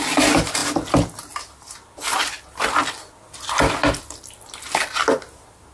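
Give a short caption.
Wooden spatula mixing raw beef chunks and sliced onions in a non-stick frying pan.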